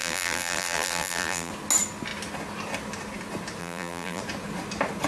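Ratchet wrench clicking fast and evenly, about six clicks a second, while backing out a rear bumper bolt. The clicking stops about one and a half seconds in and is followed by one light metallic clink; the clicking starts again briefly near the end.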